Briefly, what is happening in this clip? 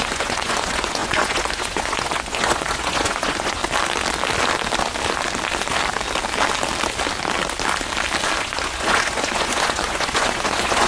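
Steady rain falling on an open umbrella: a dense, even patter of drops.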